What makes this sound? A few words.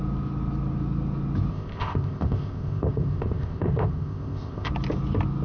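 air filter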